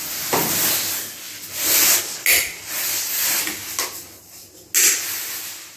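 Rustling handling noise with two sharp clicks about two and a half seconds apart and a smaller click between them, from a phone camera being moved about while filming.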